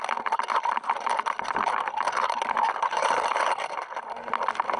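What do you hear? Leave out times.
Water splashing and sloshing around a waterproof action-camera housing at the surface beside a fishing boat's hull, with frequent sharp knocks and scrapes.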